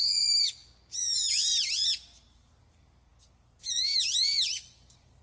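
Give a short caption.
A songbird singing loud, short phrases of repeated high, arching whistled notes.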